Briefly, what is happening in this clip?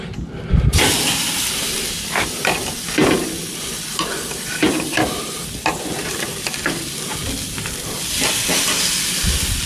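Ribeye steaks sizzling as they are laid on the hot grate of a charcoal grill to sear.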